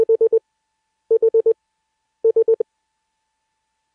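Morse sidetone keyed by a Begali Intrepid semi-automatic bug: three short strings of dits at one steady pitch, about four dits each and roughly a second apart. Each string stops cleanly as the dot damper brings the vibrating dot pendulum to rest.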